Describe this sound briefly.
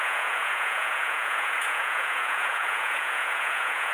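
Mountain stream rushing steadily over rocks and riffles, with a faint click or two.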